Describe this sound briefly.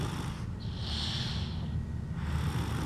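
A sleeping baby's little snores.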